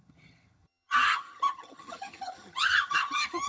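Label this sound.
woman screaming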